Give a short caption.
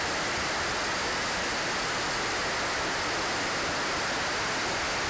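Steady, even rushing hiss on board the RC jet in fast flight, with no change in level or pitch and no distinct whine or clicks.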